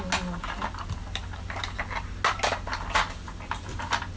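Hard plastic vacuum cleaner attachments, among them the floor nozzle, clicking and clattering as they are handled, with about eight sharp knocks spread through.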